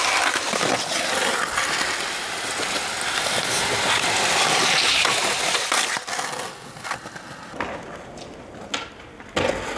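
Skateboard wheels rolling on concrete, with the board scraping along a park bench and several sharp clacks of the board hitting the ground, the loudest about four and a half seconds in. It goes quieter for a few seconds before another sharp clack near the end.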